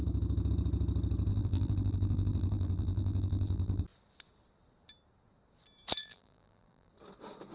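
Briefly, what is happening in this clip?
A Can-Am Outlander ATV's engine runs steadily while it tows a steel forestry trailer over rough ground, with the trailer frame clattering throughout.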